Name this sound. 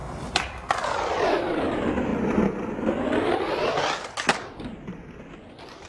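skateboard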